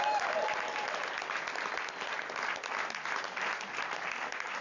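Audience applauding in a room, many people clapping steadily, with one pair of hands clapping close by.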